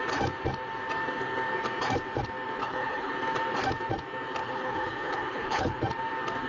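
Soldering machine running with a steady high whine, its mechanism giving a pair of sharp clicks about every two seconds as it cycles.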